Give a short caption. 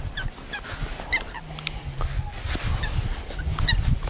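Birds calling over and over in short, falling calls, over a low rumble.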